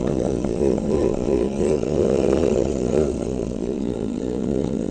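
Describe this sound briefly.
Yamaha RX-series two-stroke motorcycle engines revving hard under load up a steep, rocky off-road climb. The pitch rises and falls again and again as the throttle is worked.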